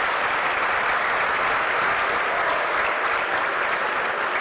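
Arena crowd applauding steadily, many hands clapping at once.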